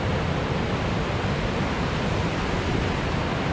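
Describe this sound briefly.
Whitewater rapids rushing loudly and steadily around a kayak, a class 3/4 river run.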